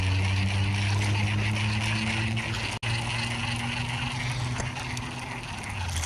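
A boat motor running steadily with a low hum whose pitch drifts slightly, cutting out for an instant a little before the middle.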